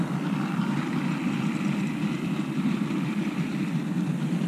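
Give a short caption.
A model train passing close by: an OO gauge BR Standard Class 5 steam locomotive and a long rake of cattle wagons rolling along the rails in a steady rumble of wheels and running gear.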